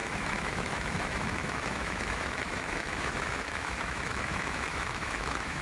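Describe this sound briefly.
Steady rain falling on garden plants and beds, an even hiss.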